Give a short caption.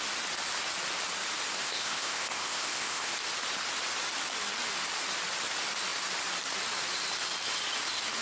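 Steady rain, an even hiss with scattered individual drop ticks.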